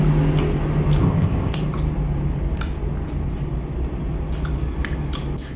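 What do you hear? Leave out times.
Close-up mouth sounds of eating boiled chicken with the hands: wet chewing and biting with scattered small clicks and lip smacks.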